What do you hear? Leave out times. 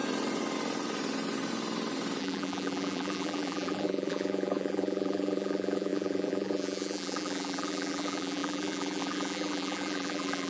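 Belt-driven bench circular saw (serkel) ripping waru wood: the saw's motor runs steadily under the hiss of the blade cutting through the timber.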